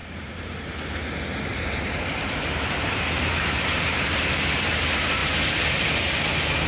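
Tractor engine running steadily as it tows a loaded grain trolley: a low drone under a rushing wind noise over the microphone, both growing louder over the first two seconds and then holding.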